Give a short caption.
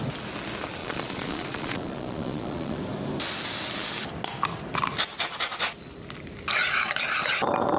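Food-prep sounds: a metal spoon clinking and scraping in ceramic bowls, and a knife scraping a soft spread across crunchy toasted bread. They come as a string of separate clicks, crackles and scrapes with short noisy stretches between them.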